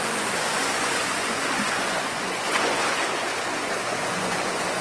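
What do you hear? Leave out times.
Land Rover Defender wading through muddy water: a steady rush and slosh of water pushed aside by the vehicle, with the engine note rising and falling underneath.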